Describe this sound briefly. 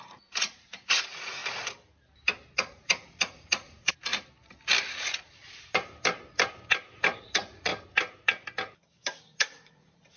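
Hammer blows on metal, knocking at the rusted engine mounting bolt.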